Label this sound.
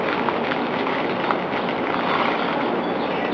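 outdoor ambience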